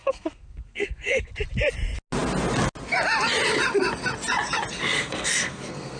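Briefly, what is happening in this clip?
A person's voice, laughing, in short bouts.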